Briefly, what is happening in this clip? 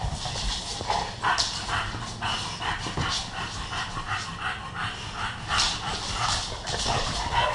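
A bullmastiff and an English bulldog play-fighting: the dogs' breathing and mouthing noises mixed with scuffling and many short clicks and knocks of paws and claws on a laminate floor.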